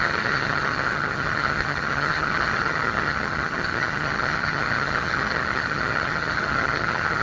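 Steady rush of fast river water around a whitewater raft.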